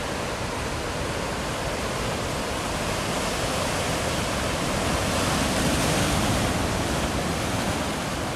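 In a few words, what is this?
ocean waves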